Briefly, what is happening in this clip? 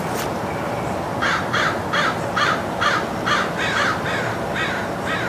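Crows cawing.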